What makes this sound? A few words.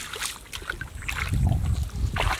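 footsteps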